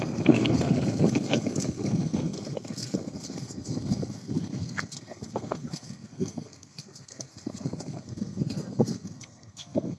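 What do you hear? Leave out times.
Footsteps on a wet, muddy dirt road, an irregular run of short clicks and scuffs over rumbling wind on the microphone, with voices in the background.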